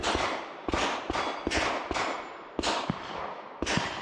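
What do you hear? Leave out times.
Rapid gunfire at steel targets.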